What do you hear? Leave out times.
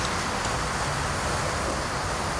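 Diesel semi-trucks idling close by, a loud, steady rumble with a low hum.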